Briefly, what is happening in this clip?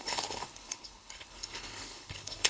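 Hands handling a notebook and its cord while retying a knot: paper rustling and crinkling, with a few short, sharp taps and clicks.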